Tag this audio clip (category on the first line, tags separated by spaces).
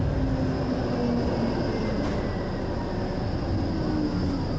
Soundscapes > Urban
transport tram